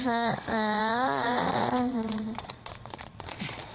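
A voice hums a long, drawn-out "mm-hmm". About two and a half seconds in it stops, and a quick run of small clicks and ticks follows as a screwdriver turns a screw in a plastic battery cover.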